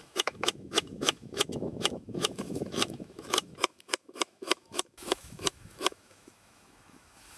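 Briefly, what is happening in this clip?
A spatula stirring chicken curry in a non-stick kadai.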